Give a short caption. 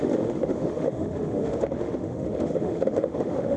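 Steady rushing of wind buffeting the camera microphone, mixed with the rolling noise of a gravel bike's tyres on a wet path at speed.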